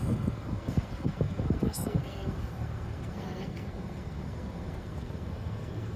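Steady low road and engine hum inside the cabin of a moving car. Over the first two seconds or so there are short, louder sounds from inside the car; after that only the even hum remains.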